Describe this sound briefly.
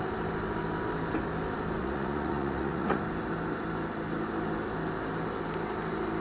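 John Deere 610C Turbo backhoe's diesel engine running steadily with an even low pulse, while the backhoe arm is worked from the cab.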